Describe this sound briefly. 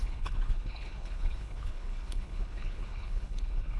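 Kayak being paddled: water swishing and lapping at the bow, with small drips and splashes from the paddle blades, over a fluctuating low rumble of wind on the microphone.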